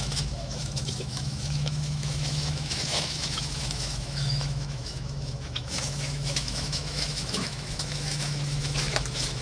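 Light footsteps and rustling in grass and dry leaves: scattered soft crackles over a steady low hum.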